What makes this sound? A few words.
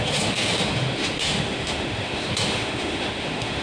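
sticks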